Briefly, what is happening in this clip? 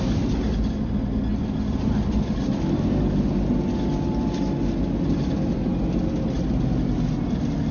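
Alexander Dennis Enviro200 Dart bus's diesel engine running under way, heard from inside the passenger saloon as a steady low drone.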